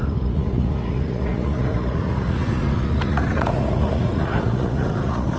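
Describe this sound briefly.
Skateboard wheels rolling on rough concrete: a steady low rumble.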